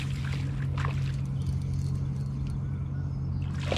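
A boat motor's steady low hum, with a few short splashes or handling noises about a second in and near the end.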